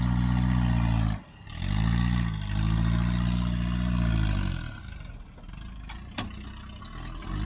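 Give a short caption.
Barra-swapped Nissan Patrol's turbocharged Ford Barra straight-six engine working a 4WD up a rock step.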